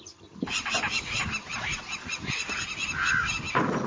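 A flock of birds calling, with many short calls overlapping. The calling starts abruptly about half a second in and cuts off just before the end.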